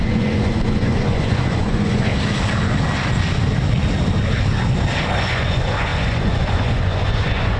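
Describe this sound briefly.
Jet airliner's engines running loud.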